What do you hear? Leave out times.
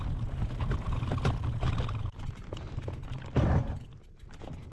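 Wind buffeting the microphone while a loaded gravel bike rattles and knocks over bare rock.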